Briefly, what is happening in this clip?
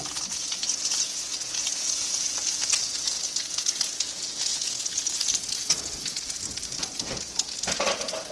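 Eggs frying in hot bacon grease in a pan: a steady sizzle with fine crackling pops.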